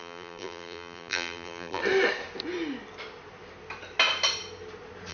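Pots, pans and dishes knocking and clinking as a low kitchen cupboard is rummaged through: a few separate clatters, the loudest pair about four seconds in, over a faint steady hum.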